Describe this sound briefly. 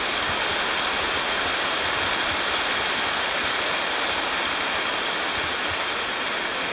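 A creek running over shallow riffles and small rocky drops: a steady rushing of water.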